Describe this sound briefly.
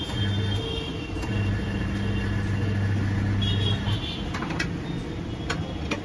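Tyre-changer machine working a scooter's tubeless tyre.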